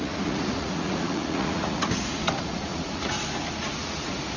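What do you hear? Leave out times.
CNC vertical machining centre milling steel: a steady hum that pulses on and off, with the hiss of cutting and coolant spray and scattered sharp ticks.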